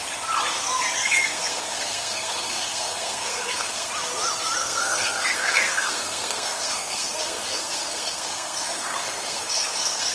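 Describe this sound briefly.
Birds chirping and calling.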